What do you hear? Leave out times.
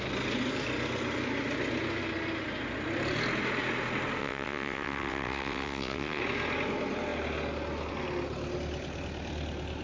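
Belarus tractor's diesel engine running steadily under load, driving a wheat thresher through its rear PTO shaft.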